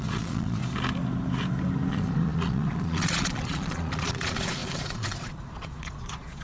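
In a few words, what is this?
chewing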